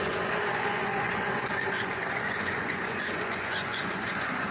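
O-scale model freight train pulled by a Parmele & Sturges New York Central R-2 electric locomotive, running on outside-third-rail track: a steady rolling rumble and motor whir, with a few sharp clicks as wheels cross rail joints. The sound eases slightly toward the end.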